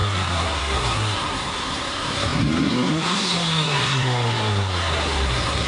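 Honda Civic Type R's turbocharged 2.0-litre four-cylinder being blipped on a free rev. The revs fall away at the start, rise quickly about two seconds in, sink slowly back toward idle, and climb once more at the very end. These are warm-up revs after its first start on a new HKS intercooler, intercooler piping and oil cooler, listening for air leaks in the intake.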